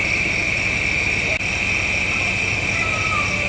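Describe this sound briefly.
Night chorus of crickets and other insects: a steady, high-pitched trilling with an even pulsing rhythm.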